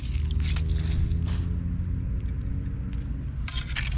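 Plastic ice scoop scooping slush out of an ice-fishing hole, with a scrape about a second in and a sharper knock near the end as it is laid down on the ice. Under it runs a steady low rumble with a distant engine hum.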